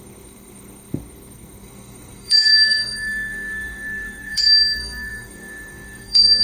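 Single metal chime bar struck three times with a mallet, about two seconds apart. Each strike rings on at the same clear pitch, with higher overtones that die away first. A soft knock comes about a second in.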